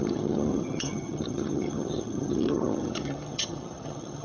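Two sharp clicks of hard parts being handled under a car's hood while an ignition coil and its connector are refitted, about two and a half seconds apart, over a low rustling rumble of handling noise.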